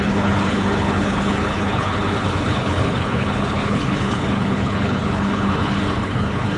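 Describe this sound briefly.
Turbofan engines of a Bombardier CRJ regional jet at takeoff thrust, a loud jet roar with whining tones that slowly shift in pitch as it rolls down the runway and climbs away.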